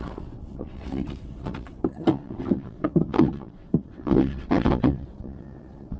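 A run of irregular knocks and clunks on a plastic fishing kayak and its gear, bunched between about two and five seconds in, over a low wind rumble on the microphone.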